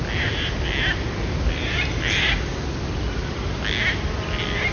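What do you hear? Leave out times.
Gang-gang cockatoos calling.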